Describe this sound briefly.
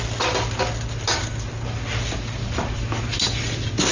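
Oysters being shucked by hand.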